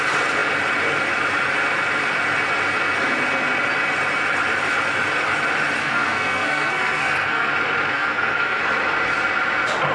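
Engine lathe running steadily with an electric motor bearing housing spinning in its chuck, a steady whine over the machine noise, while a light first skim cut is taken off the bearing surface. It shuts off abruptly near the end.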